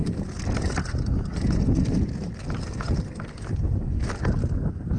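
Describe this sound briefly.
Mountain bike riding fast down a dirt and gravel trail.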